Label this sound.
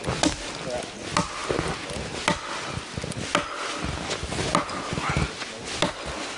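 axe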